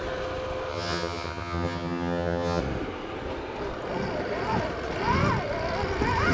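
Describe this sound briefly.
Dirt bike ridden over a forest trail.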